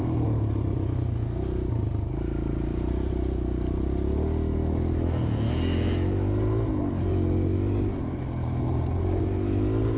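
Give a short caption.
Dirt bike engine running while being ridden, its pitch rising and falling over and over with the throttle and gear changes.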